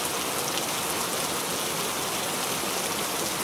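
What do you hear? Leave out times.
Steady rain falling on a surface: an even, unbroken hiss with faint scattered drop ticks.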